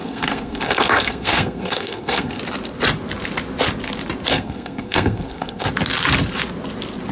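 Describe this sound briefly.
Thick red slime studded with little beads being stretched, folded and poked by hand, giving a run of crackling pops and snaps.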